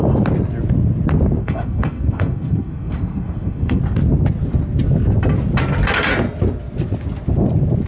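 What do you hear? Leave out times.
Steers mooing.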